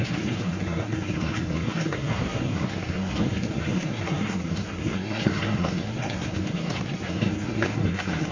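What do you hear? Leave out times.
Dishwasher running: a steady low hum with water spraying and sloshing inside.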